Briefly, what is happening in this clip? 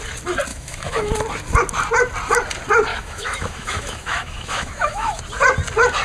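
German Shepherd barking hard and repeatedly at a decoy holding a bite sleeve during protection work, in quick runs of barks broken by short pauses.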